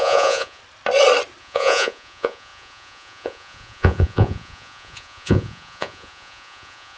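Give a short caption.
Salad-making handling noises.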